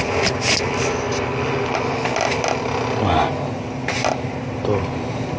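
Scattered light clicks and taps from a person moving through seated exercises, over a steady low hum.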